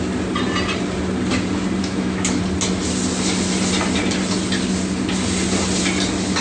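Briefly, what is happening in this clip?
Stir-frying in a restaurant wok: food sizzling in bursts as it is tossed and stirred with a metal ladle and spatula, with a few sharp clinks of metal on the wok. A steady low hum of kitchen equipment runs underneath.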